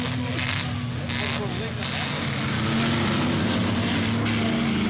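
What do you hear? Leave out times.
Engines of several autocross race cars running and revving as they lap a dirt track, a mix of steady drone and rising and falling revs, with voices among the spectators.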